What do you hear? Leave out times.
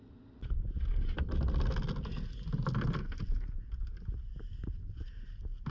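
A faint steady hum.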